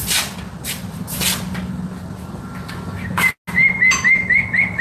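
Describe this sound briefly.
Scattered knocks and clicks of handling and footsteps.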